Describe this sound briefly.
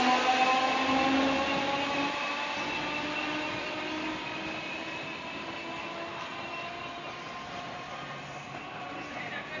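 A Class 315 electric multiple unit pulling away and accelerating. Its thyristor-controlled traction motors give several stacked whines that climb steadily in pitch.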